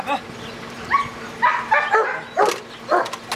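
Police sniffer dog whining and yipping in a series of short, high calls.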